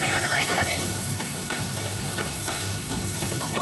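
Oyster omelette sizzling in oil on a large flat griddle, with a metal ladle and spatula scraping and clicking against the pan now and then.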